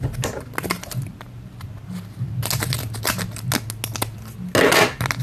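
Naruto CCG booster pack wrapper being torn open and crinkled by hand: a run of sharp crackles and rustles, loudest about five seconds in.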